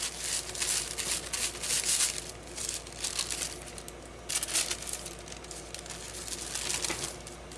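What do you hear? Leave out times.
Sheets of waxed deli paper, made stiff and crunchy by dried paint and ink, rustling and crinkling as they are handled and shuffled, in several bursts.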